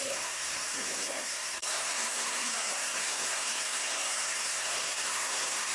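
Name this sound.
hair dryer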